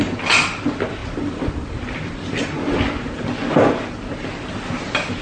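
Handling noise of a canvas pouch and items being packed into a leather tote bag, with a few light clicks and one sharper knock about three and a half seconds in.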